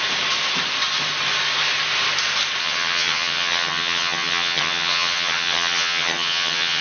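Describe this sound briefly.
Bottle filling line running: a steady machine hiss over a low motor hum, with scattered clicks of small amber glass bottles knocking against each other and the steel guides.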